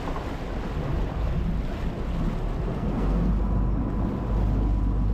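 Wind buffeting the microphone over the steady low drone of the sportfishing boat's engine and the sea around the hull.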